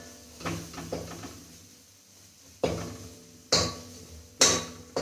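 A spatula knocks and scrapes against a kadai while spice paste is stirred and cooked down (kashano). There are about five sharp clinks, each ringing briefly.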